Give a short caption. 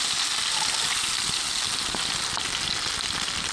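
Grease sizzling steadily in a skillet where burger patties and sesame buns are frying over a campfire, with scattered small pops.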